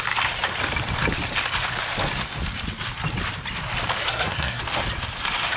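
Wind buffeting the microphone over the low rumble and rattle of a vehicle driving across rough pasture, towing a chain-link fence as a manure drag. The rattle runs as a steady stream of short ticks.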